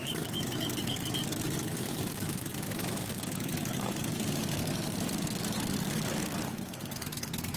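Harley-Davidson V-twin motorcycle engines running with a steady low rumble that dips briefly about six and a half seconds in. A quick run of short high beeps sounds about half a second in.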